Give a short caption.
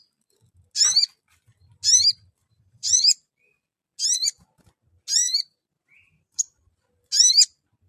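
Male olive-backed sunbird (sogon) calling.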